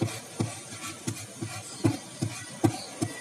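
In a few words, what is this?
glue stick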